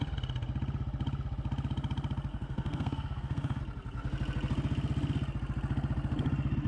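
Royal Enfield 350 AVL single-cylinder motorcycle engine running at low speed on a dirt trail, with a rapid, even thump. It eases off about halfway and picks up again.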